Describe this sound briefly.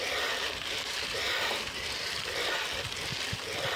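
Riding noise from a bicycle being pedalled up a steep climb: steady rushing of wind over the microphone with irregular low buffeting, and tyre noise on the road.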